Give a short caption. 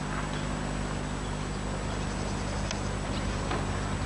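Steady low hum and hiss of an old camcorder's sound track, with a few sharp clicks scattered through it.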